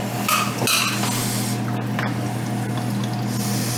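Metal kitchenware clinking twice in quick succession, about half a second and a second in: a metal spoon knocking against a stainless-steel saucepan as it is picked up for plating. A steady low hum runs underneath.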